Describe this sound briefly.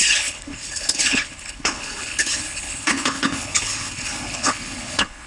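Chicken pieces sizzling in hot oil in a steel kadai while a metal spatula stirs and scrapes them, with sharp clinks of the spatula against the pan.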